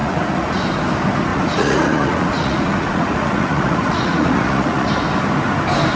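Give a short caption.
Steady room noise of a large dining hall, a low hum and hiss with faint soft clatter.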